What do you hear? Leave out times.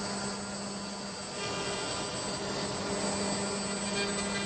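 CNC router spindle running steadily at high speed with a high whine as it cuts grooves into a board on the machine table.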